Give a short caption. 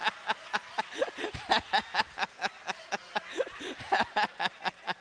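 Church congregation laughing and clapping, a quick irregular patter of hand claps with scattered laughing voices.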